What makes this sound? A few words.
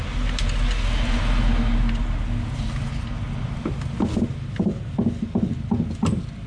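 metal tools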